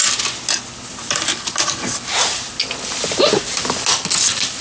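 Small plastic LEGO pieces clicking and clattering against each other and the tabletop as hands pick through a pile of loose bricks, in scattered short ticks, the loudest about four seconds in.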